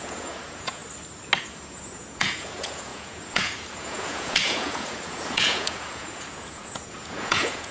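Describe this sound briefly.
Chopping with a blade.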